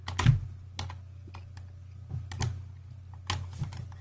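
A few scattered clicks and taps on a computer keyboard and mouse, irregularly spaced, over a low steady hum.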